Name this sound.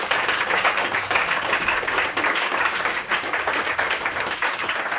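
applause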